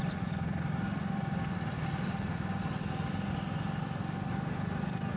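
Steady low outdoor background rumble, with a few faint, very short high chirps near the end.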